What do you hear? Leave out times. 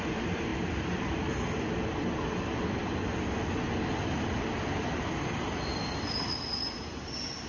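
A State Railway of Thailand passenger train rolls slowly past the platform: a steady, loud rumble of wheels and running gear with a low engine hum.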